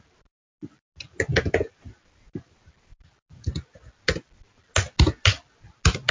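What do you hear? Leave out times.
Computer keyboard being typed on in short, irregular bursts of keystrokes with pauses between them.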